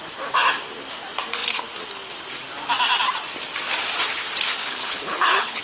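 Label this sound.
animal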